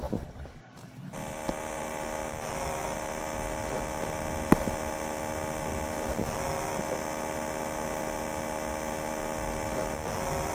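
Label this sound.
buzz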